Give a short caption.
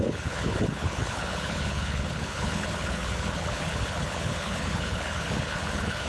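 Small farm tractor's engine running steadily while it tows a mini round baler through cut grass.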